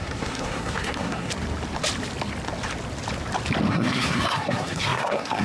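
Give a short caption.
Wind on the microphone.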